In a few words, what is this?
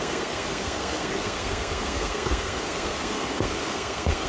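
stream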